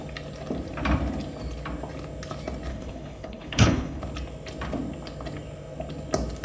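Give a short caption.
Kitchen utensils clinking and knocking.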